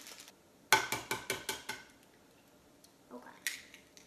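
Brief crinkle of a plastic cake-mix bag, then a quick run of about eight sharp knocks against a ceramic mixing bowl that ring briefly, with a couple of softer taps near the end.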